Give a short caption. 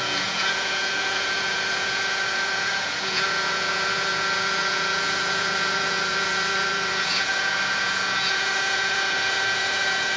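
CNC vertical milling machine cutting into a metal block with a small end mill: a steady spindle whine and hum.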